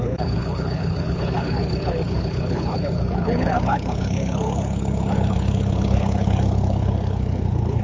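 Farmtrac 6055 tractor's diesel engine running steadily at low revs, under the chatter of a crowd of men.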